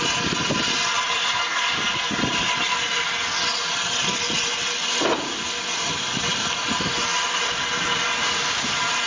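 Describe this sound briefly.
Barclay 0-4-0 saddle tank steam locomotive standing with steam hissing steadily and loudly, a few faint knocks in the background.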